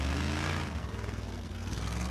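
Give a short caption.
Formula Offroad buggy's high-powered engine revving hard in repeated rising and falling bursts as it climbs a steep gravel slope.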